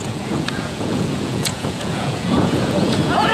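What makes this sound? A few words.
wind noise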